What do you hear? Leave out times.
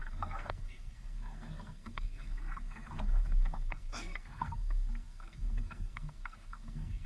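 Small wooden outrigger fishing boat on the sea: water sloshing against the hull over a steady low rumble, with scattered knocks and clicks from the boat and the fishing tackle being handled.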